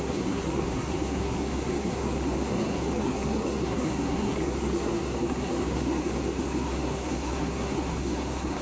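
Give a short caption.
Passenger engine boat's motor running at a steady drone, with water rushing and splashing along the hull as the boat moves.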